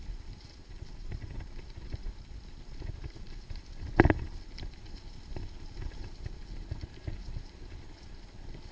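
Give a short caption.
Mountain bike rolling fast downhill over a loose gravel track: a steady rumble of tyres on gravel with the bike rattling, and a few sharp knocks over bumps.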